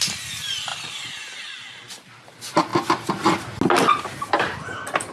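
A handheld circular saw spinning down after a cut, its whine falling away over about a second. After a short silence come irregular scrapes and knocks of a hand chisel working the top of a dry tree stump.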